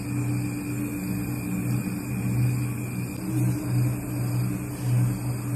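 Steady low electrical hum of a glass-top induction cooktop running under the pan, wavering slightly in loudness.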